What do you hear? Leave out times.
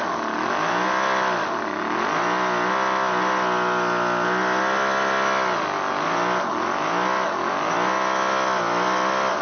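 Toyan FS-V800 miniature V8 model engine running.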